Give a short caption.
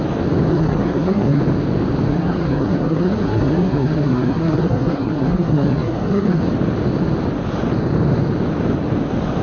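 Steady wind rush over the microphone of a small camera riding on an EasyStar 2 foam RC plane in flight.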